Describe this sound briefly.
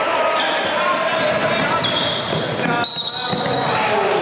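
Spectators yelling and cheering in a gym during a high school basketball game, with the ball bouncing on the hardwood court and short high squeaks from sneakers.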